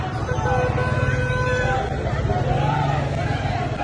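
Street crowd noise among traffic: voices and calls over a steady low rumble, with a car horn held for about a second and a half near the start.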